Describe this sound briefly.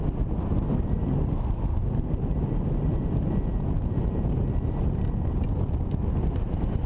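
Steady wind buffeting the camera microphone on a hang glider in flight, a dense low rushing noise.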